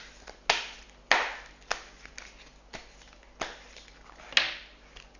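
A deck of tarot cards being shuffled by hand: irregular sharp taps of the cards against each other, with short swishes as they slide.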